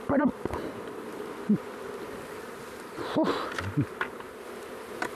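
Honey bees buzzing around an opened hive, with single bees flying close past the microphone now and then in short rising-and-falling buzzes. A loud steady hum lasts about half a second at the very start.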